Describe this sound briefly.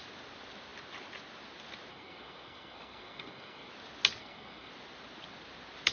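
Plastic clips on a Snow Peak Alpha Breeze tent snapping onto its pole.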